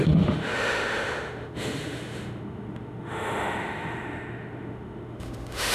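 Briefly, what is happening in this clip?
Heavy gasping and breathing.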